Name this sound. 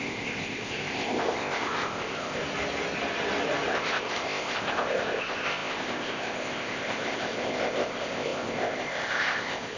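blow dryer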